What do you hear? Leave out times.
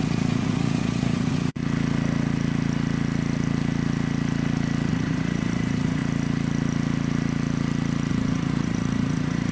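Engine of a large water pump running steadily, pumping water out of a lake, broken by two momentary dropouts.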